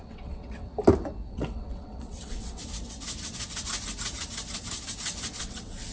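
A knock about a second in, then a sea-salt grinder being twisted, giving a fast, gritty crunching of salt crystals for about four seconds that stops shortly before the end.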